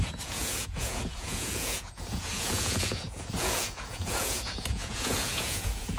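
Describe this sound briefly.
Microfibre towel wiping over a car's plastic interior door trim and handle, drying it after cleaning, in repeated swishes with a few knocks.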